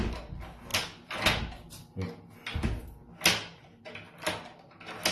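Schlage B571 occupancy-indicator deadbolt being thrown and retracted with its thumb turn, the bolt clacking into a freshly drilled hole in the steel door frame in a string of about eight sharp clacks: a test fit showing the bolt engages the new hole.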